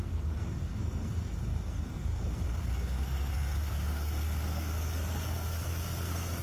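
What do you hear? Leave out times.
Small vintage single-engine propeller plane taxiing past, its piston engine running at a low idle as a steady, loud low drone.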